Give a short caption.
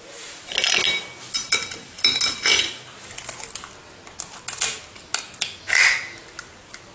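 Kitchenware being handled: faint, irregular clinks and taps of spoons against a bowl and containers, a few of them ringing briefly.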